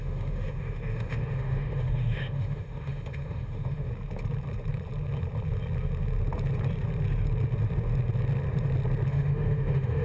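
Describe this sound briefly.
Car driving on a gravel road, heard from inside the cabin.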